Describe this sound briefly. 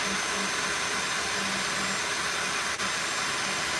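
Cordless drill running into a wooden panel.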